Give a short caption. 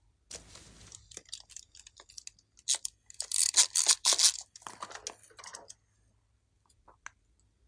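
Clear pink slime being pressed and stretched by hand.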